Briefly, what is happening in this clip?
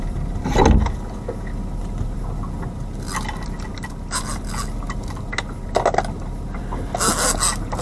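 Outboard engine running steadily at trolling speed.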